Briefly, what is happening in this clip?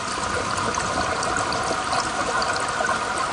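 Underwater sound through a camera housing.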